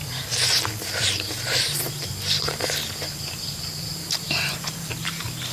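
Close-up eating sounds: soup broth sipped from a spoon and chewed, a string of soft slurps and mouth noises, with a single sharp click about four seconds in.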